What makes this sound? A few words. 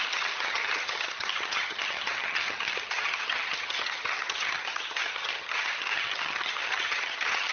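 applause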